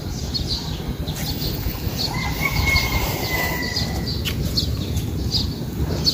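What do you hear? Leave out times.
Small birds chirping again and again.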